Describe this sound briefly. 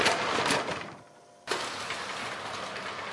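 O-gauge electric toy trains running on three-rail track: a steady rolling clatter of wheels and motors with sharp clicks over rail joints. The sound cuts off abruptly and starts again a few times.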